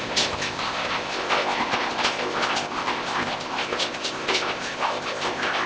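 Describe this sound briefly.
Hailstorm: a dense, steady hiss of falling hail with many sharp individual stones striking the ground and foliage.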